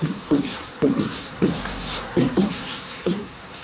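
Red marker pen writing on a whiteboard: a run of short, irregular scratchy strokes as a handwritten line is written out.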